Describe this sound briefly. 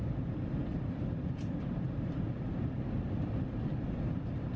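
Steady low rumble of engines and rushing air inside the cabin of a Boeing 787 Dreamliner descending on approach.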